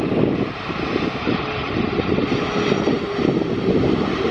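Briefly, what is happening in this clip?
Boeing 747-400 jet airliner landing and rolling out on the runway: a loud, gusty rumble from its four turbofan engines.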